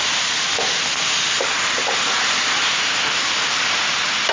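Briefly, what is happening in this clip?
Spicy chicken and vegetables sizzling steadily in a hot skillet as they are stirred with a wooden spatula and metal tongs.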